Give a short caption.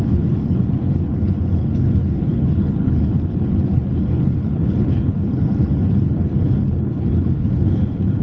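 Steady low rumble of a jet airliner's engines and rushing air, heard inside the passenger cabin, with a faint high steady whine above it.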